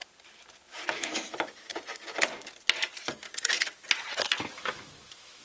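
An opened old hard drive being handled by hand: a light click, then from about half a second in irregular rustling with many small clicks and knocks of its metal casing and parts.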